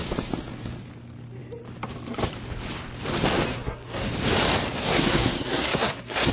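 Handling noise: packaging foam rubbing and scraping over the microphone in loud, irregular bursts as the camera is jostled inside it.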